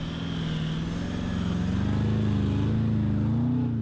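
A four-wheel drive's engine running steadily, its pitch rising slowly as the revs build, fading in and out.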